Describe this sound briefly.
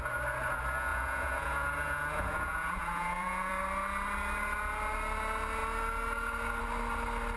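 Racing kart's two-stroke engine at full racing speed, revving up along the straights and dropping sharply each time the driver lifts for a corner, over and over.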